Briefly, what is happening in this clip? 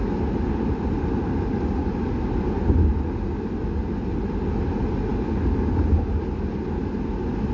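Steady low rumble of a car heard from inside its cabin, road and engine noise.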